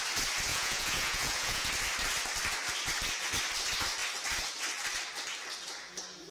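Audience applause: many people clapping together, easing off a little near the end and then cutting off abruptly.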